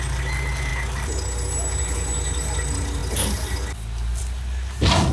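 Diesel roll-off dumpster truck running low and steady, with its reversing beeper sounding at first. Near the end, a loud rustle of plastic trash bags.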